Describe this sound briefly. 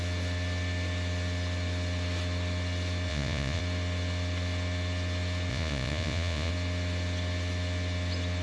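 Incubator's fan motor running with a steady low hum and a stack of fainter higher overtones, unchanging throughout.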